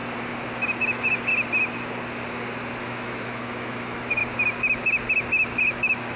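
Osprey calling: two runs of short, high whistled chirps at about five a second, about six notes and then, after a pause of a couple of seconds, about nine louder ones. A steady hiss and faint hum of the nest-cam microphone run underneath.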